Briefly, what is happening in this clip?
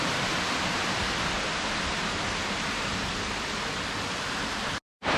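Steady rush of water from a woodland burn cascading over rocks and small waterfalls.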